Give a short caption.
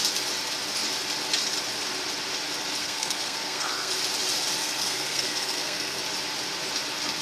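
Chopped garlic frying in hot oil in a stainless steel pot: a steady sizzle with small crackles as it browns.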